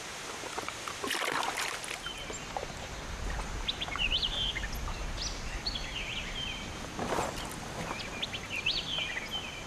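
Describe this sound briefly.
Birds chirping and calling in many short notes throughout, over a low wind rumble and light water sloshing around a kayak.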